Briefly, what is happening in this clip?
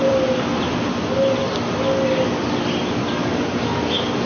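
Insects drone steadily at a high pitch while birds call.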